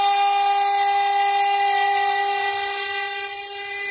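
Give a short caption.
CNC glass milling machine's spindle driving a water-cooled diamond cutter through a glass sheet: a steady, loud whine of several fixed tones over a grinding hiss.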